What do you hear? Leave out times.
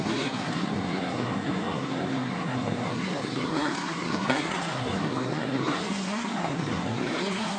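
Car engine accelerating hard through the gears: its pitch climbs and drops back at each of several gear changes, over steady road and wind noise.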